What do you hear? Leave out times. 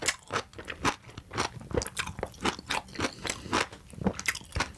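A whole peeled lemon bitten into and chewed close to the microphone.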